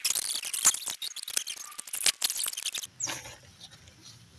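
Plastic sheeting crackling and rustling as hands scoop and work compost on it, a dense run of crisp crinkles. About three seconds in it gives way to a quieter steady hum with two short high chirps sliding downward.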